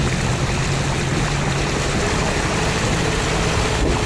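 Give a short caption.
An off-road 4x4 wading through a river ford: its engine runs steadily at low speed under the constant rush and splash of water thrown up by the front wheel against the body.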